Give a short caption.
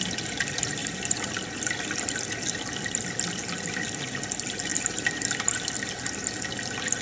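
Aquarium air stone bubbling: a steady stream of air bubbles rising and breaking at the water surface, with many small pops and trickles.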